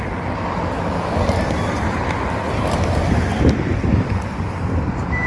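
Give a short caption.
Race support cars driving past one after another, engine and tyre noise on a brick-paved street, with wind buffeting the microphone.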